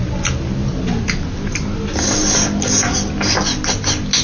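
Close-up eating sounds of rice-field snails (keong sawah): small clicks and smacks as a snail is worked at with fingers and a toothpick, and a short hissing slurp about halfway through as the meat is sucked from the shell.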